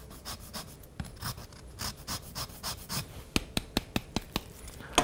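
Lemon peel being zested on a rasp grater: faint, short scraping strokes, sparse at first and quicker and more regular in the second half.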